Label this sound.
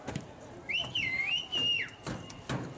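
whistle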